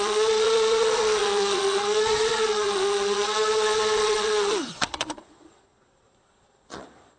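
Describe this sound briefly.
A 230mm FPV mini quadcopter's brushless motors whining in flight, the pitch wavering up and down with the throttle.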